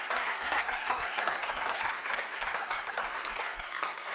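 Audience applauding, many hands clapping in a dense, steady patter that eases slightly near the end.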